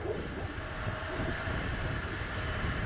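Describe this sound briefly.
Dualtron Thunder electric scooter's dual hub motors whining under throttle.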